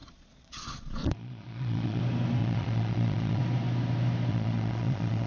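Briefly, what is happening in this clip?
Steady hum of an electric fan motor with a rush of air.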